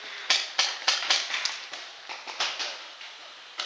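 Footsteps crunching over dry leaf litter and dirt, irregular throughout, with four sharp cracks in quick succession in the first second and a half.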